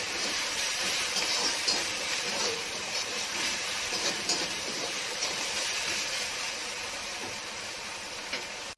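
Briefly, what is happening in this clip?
Onions, tomatoes and curry leaves frying in oil in a metal kadai, with a steady sizzle.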